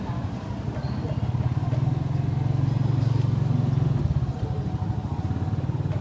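Low, steady rumble of a small engine running, louder for a couple of seconds in the middle, over faint background noise.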